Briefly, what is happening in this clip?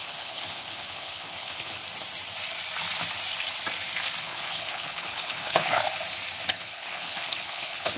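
Sliced carrots and onions sizzling in hot oil in a kadai, stirred with a metal slotted spoon that clicks and scrapes against the pan.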